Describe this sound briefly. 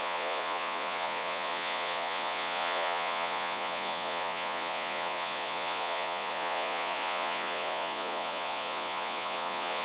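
AgustaWestland AW139 twin-turboshaft helicopter running on the ground with its rotors turning: a loud, steady rotor noise with a high, even turbine whine over it.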